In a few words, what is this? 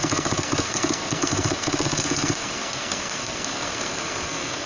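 paintball marker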